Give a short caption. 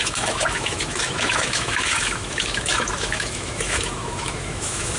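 Water trickling and splashing as leafy greens and cucumbers are washed by hand in a plastic colander, with scattered clinks and knocks of pots and lids.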